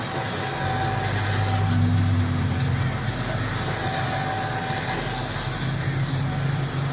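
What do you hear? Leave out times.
Steady hiss of a gas welding torch flame working on a car's exhaust silencer, over the low hum of an engine running.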